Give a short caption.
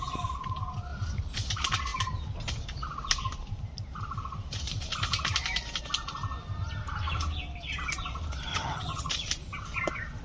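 Several birds chirping and calling: many short whistled notes and trills, overlapping and repeating, with a few sharp clicks among them.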